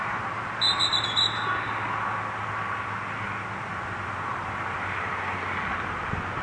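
Dog-training whistle blown as a quick run of four or five short high pips about a second in, the multiple-toot come-in signal used to recall a retriever. Steady background noise runs underneath.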